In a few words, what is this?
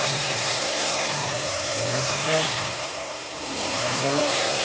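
chainsaw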